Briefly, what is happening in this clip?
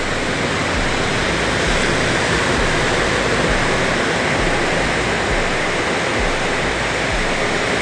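Steady rush of ocean surf, a continuous even wash of noise that swells and eases gently.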